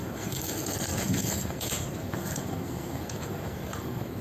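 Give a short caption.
Scattered light clicks and taps of plastic pearl beads and sequins being picked up and dropped onto slime in a ceramic dish, with a few brief rustles of small plastic bags.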